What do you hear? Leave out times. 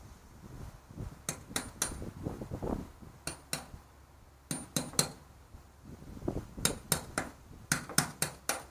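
A hammer striking a center punch to drive ground-off rivets through a school bus body panel: sharp metallic taps that come in short clusters of two to four with pauses between.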